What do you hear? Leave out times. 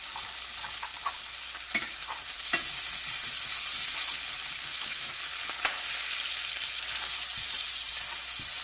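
Chicken pieces sizzling in a hot pan while a metal spoon stirs them and scrapes the stuck-on browned bits off the pan bottom. A steady frying hiss runs throughout, with scattered sharp scrapes and clinks of the spoon against the pan.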